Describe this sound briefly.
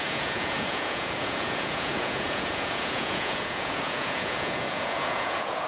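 Distant roar of an Airbus A320-232's IAE V2500 jet engines during landing, with wind on the microphone.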